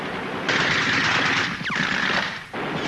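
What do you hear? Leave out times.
Battle gunfire on a film soundtrack: sustained rapid strings of shots.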